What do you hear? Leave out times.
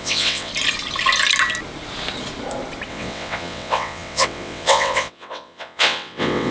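Liquid seasonings poured into a cooking pot.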